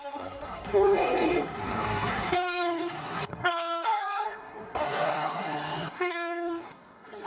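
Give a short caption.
Multi-tone train horns sounded over and over in quick short blasts that step between high and low notes, one dropping in pitch as a train passes.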